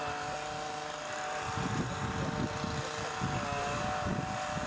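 A motor droning steadily at an even pitch.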